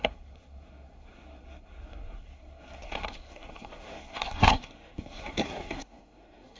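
Footsteps and kit rustling as an airsoft player walks over grass and concrete and into a stone stairwell, with a steady wind rumble on the helmet microphone that falls away near the end. A few sharp knocks, the loudest about four and a half seconds in.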